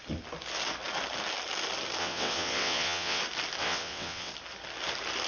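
Crinkling and crackling of plastic clothing packaging as it is handled and pulled open, with many small crackles throughout.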